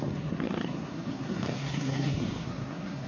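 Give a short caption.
Road traffic sounds from a moving vehicle: a steady engine rumble with passing vehicles swelling up and fading several times.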